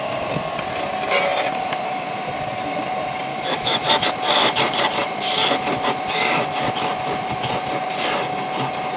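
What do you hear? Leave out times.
Wood lathe turning a spindle of pale wood while a hand-held gouge and chisel cut into it: repeated scraping, rasping cuts over a steady whine.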